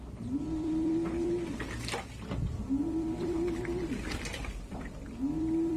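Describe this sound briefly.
Top-load washing machine agitating a soaked blanket in soapy water.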